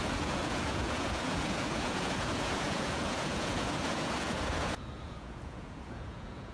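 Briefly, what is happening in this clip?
River rapids rushing over rocks, a steady hiss of white water.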